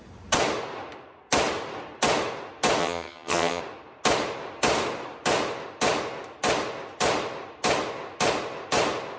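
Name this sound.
pistol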